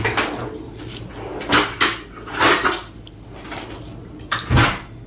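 Kitchen handling noise: a few sharp clicks and knocks of things being set down and moved on the counter, the loudest a dull thud about four and a half seconds in.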